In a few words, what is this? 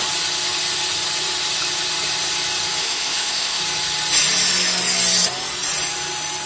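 table saw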